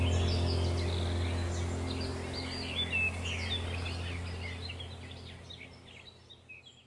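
Small birds chirping and twittering in quick high notes over a steady low hum, the whole mix fading out gradually.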